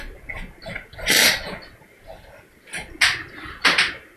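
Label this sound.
breathing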